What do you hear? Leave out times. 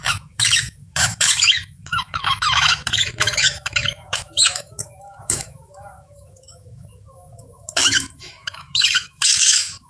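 Male budgerigar warbling.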